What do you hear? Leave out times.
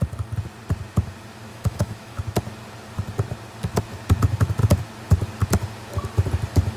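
Typing on a computer keyboard: quick, irregular keystrokes as a chat message is typed out and sent.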